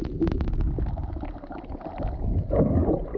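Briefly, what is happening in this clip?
Muffled underwater rumbling and gurgling of moving water picked up by a submerged camera, surging unevenly.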